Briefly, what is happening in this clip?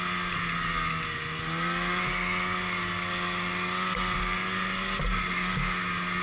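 Snowmobile engine running under way.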